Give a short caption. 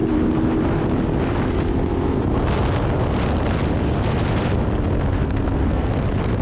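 An open off-road vehicle's engine runs steadily under way, its pitch stepping up and down with the throttle. Wind buffets the microphone throughout.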